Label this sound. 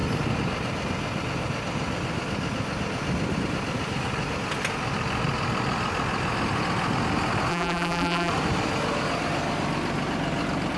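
tractor engine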